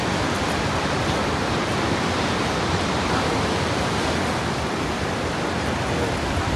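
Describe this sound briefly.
Steady rush of ocean surf breaking on the beach and seawall.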